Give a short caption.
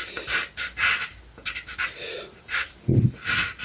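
Pencil drawing lines on paper: a series of faint, short scratching strokes.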